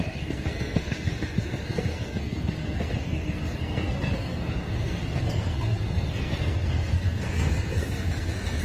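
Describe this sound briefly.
Florida East Coast Railway freight train.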